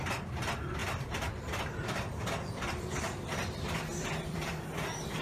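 Calico Mine Train roller coaster cars running along the track: an even, rhythmic clatter of about five strokes a second over a low steady hum.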